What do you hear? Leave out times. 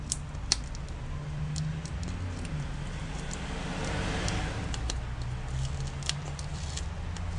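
Small sharp clicks and taps from a thin tool working at the bottom edge of a laptop LCD panel.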